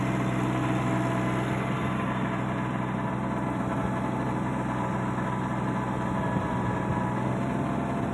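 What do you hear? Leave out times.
Kubota 21 hp compact tractor's diesel engine running steadily, pulling a rotavator that churns the soil.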